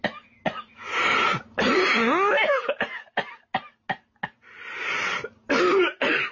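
A person coughing and clearing their throat repeatedly, in a string of short sharp coughs and longer rasping ones. The loudest coughs come near the end.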